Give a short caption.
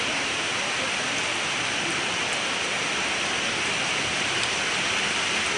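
Steady hiss of rain falling on wet stone paving.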